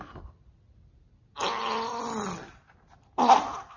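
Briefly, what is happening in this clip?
Hands squeak and rub against a slime-coated rubber balloon.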